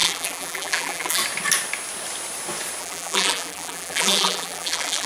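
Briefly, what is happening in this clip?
Light clicks, taps and small knocks of hands handling a homemade toy car's plastic-tube chassis and pulleys while refitting a slipped rubber-band drive belt. The clicks come irregularly.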